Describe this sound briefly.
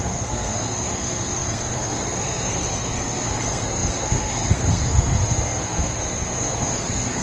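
A steady high-pitched chorus of insects trilling, over a low rumble with a few brief louder bumps.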